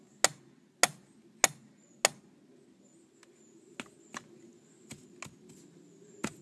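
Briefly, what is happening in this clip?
Hammer blows on a copper earthing rod, driving it into the ground.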